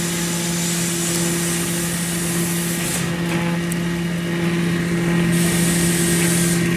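Limestone grinder mill running steadily: a constant motor hum with a grinding hiss over it. The higher part of the hiss drops away for a couple of seconds midway and then comes back.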